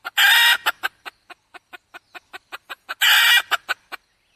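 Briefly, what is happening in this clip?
Red junglefowl hen calling.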